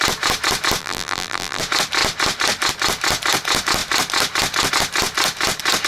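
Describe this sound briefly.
Airsoft gun firing BBs at a riot shield.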